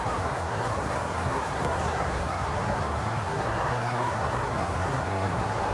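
Steady outdoor background noise: an even hiss with a low hum underneath.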